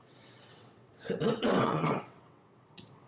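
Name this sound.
throat clearing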